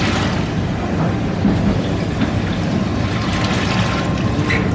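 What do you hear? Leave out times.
Steady background noise of a restaurant counter.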